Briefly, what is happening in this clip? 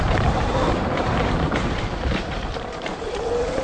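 A dirt bike being ridden.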